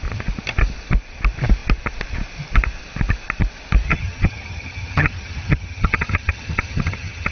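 Whitewater rushing over a shallow rock rapid past a kayak, with frequent irregular splashes, knocks and low thumps from paddle strokes and water slapping the boat and camera.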